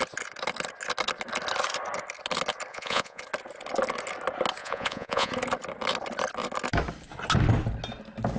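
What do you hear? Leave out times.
Ratchet wrench clicking rapidly as it turns the forcing screw of a bearing puller, drawing a bearing off a 280ZX five-speed transmission shaft.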